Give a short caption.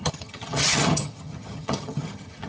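Plastic dash panel of a snowmobile being worked loose by hand: a run of clicks and knocks with a rustling scrape.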